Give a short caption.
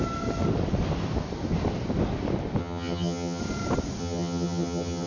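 Sleeper train coaches running along the track, a steady loud rumble of wheels on rail with scattered clicks.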